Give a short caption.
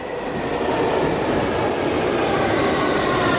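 London Underground train pulling into the platform: a loud rumble of wheels on rail with the traction motors' whine falling in pitch as it brakes.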